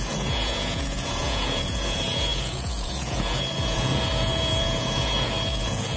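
Electric hand mixer running steadily, its beaters churning a thick cream cheese filling in a glass bowl.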